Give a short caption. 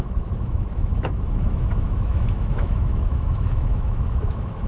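Small boat's engine idling, a steady low rumble with a faint steady whine, under wind buffeting the microphone.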